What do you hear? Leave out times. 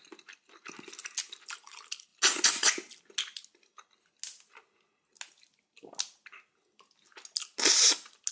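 Close-miked eating.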